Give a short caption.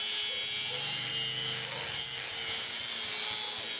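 Angle grinder cutting through the steel shell of an inverter air-conditioner compressor: a steady, loud grinding with the motor's whine dipping and recovering as the disc bites.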